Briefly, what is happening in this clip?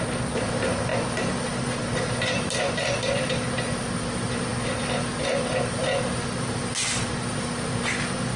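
Hex nut being run by hand down freshly die-cut 5/8-11 threads on a rod held in a bench vise: scattered light metallic clicks and scrapes.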